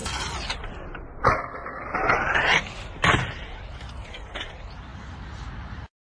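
Stunt scooter wheels rolling on concrete, with two sharp clacks of the scooter hitting the ground about one and a half seconds in and about three seconds in, and a short rising scrape between them. The sound cuts out abruptly near the end.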